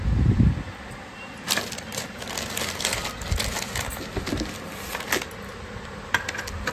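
Gold-polished metal bangles clinking and clicking against each other as they are handled, with a dull low thump near the start.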